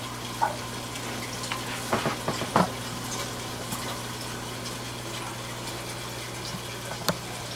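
Aquarium fish striking floating pellets at the water surface: a few sharp pops and splashes, a cluster about one and a half to two and a half seconds in and a single one near the end. Under it the tank's filter runs with a steady hum and a watery hiss.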